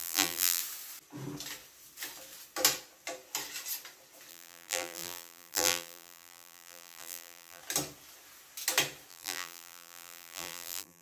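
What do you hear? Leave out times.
Shrimp and sauce sizzling in a stainless steel frying pan.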